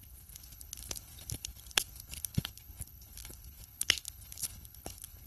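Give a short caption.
Wood campfire crackling, with irregular sharp pops over a soft hiss.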